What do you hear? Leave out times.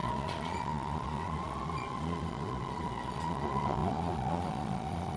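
Interior of a Kawasaki C151 metro train running on elevated track.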